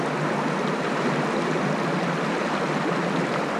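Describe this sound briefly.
Shallow, stony stream flowing and rippling over rocks close to the microphone, a steady rushing of water.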